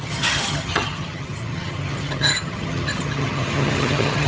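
Metal spoon clinking against a ceramic bowl: a sharp tap about a second in and a ringing clink about two and a half seconds in, over a steady low hum.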